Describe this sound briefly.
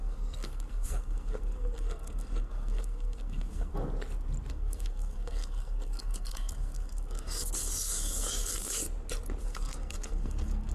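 Close-up chewing of soaked Ural clay coated in blue Uzbek clay, with many crisp crunches as the lumps are bitten and chewed.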